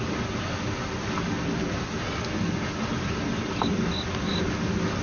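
Steady hiss of light rain falling, with a sharp click about three and a half seconds in followed by three short high chirps.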